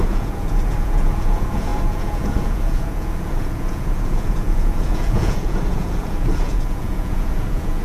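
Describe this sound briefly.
Interior of a moving bus: steady low engine and road rumble, with a couple of light knocks or rattles.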